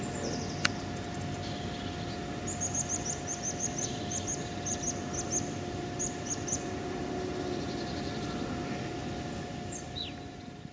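A small bird calling faintly in the open: runs of quick, high chirps for a few seconds, over a quiet background. A single sharp click about half a second in.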